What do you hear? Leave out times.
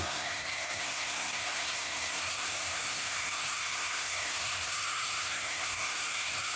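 Electric mini chopper running steadily, its blades grinding almonds and dates with coconut oil into a sticky nut-and-date paste.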